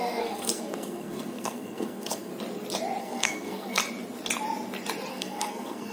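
Close-up bites and chewing of crisp fried snacks (samosa and jalebi), with sharp crunches about every half second.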